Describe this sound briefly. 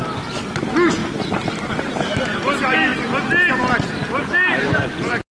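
Players' voices calling across an outdoor football pitch, with several sharp thuds of the ball being kicked.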